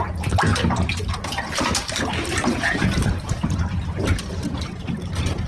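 Water sloshing and trickling, with scattered sharp clicks and knocks over a steady low rumble.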